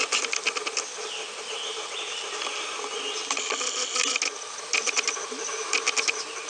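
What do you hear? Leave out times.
Irregular pattering, rustling and crackling of dry leaf litter and wood chips under the paws of wolf cubs scampering about, with a few sharper single clicks.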